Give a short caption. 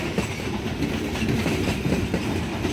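New England Central Railroad freight cars rolling past close by, steel wheels clicking and rumbling over the rail joints in a steady, loud run.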